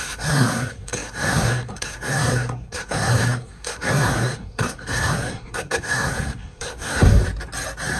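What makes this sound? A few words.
chainsaw file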